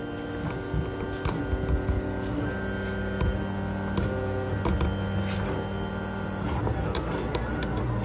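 Lulzbot Mini 3D printer running a print: its stepper motors whine in steady tones that jump from pitch to pitch every second or so as the print head and bed move, with a few light clicks.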